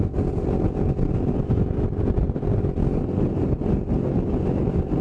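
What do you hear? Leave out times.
Yamaha R15 V3 motorcycle's single-cylinder engine running steadily at riding speed, with road and wind rush on an onboard microphone.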